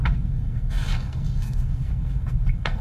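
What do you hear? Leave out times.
Handling of painting materials on a tabletop: a few sharp clicks and taps and a short rustle, over a steady low hum.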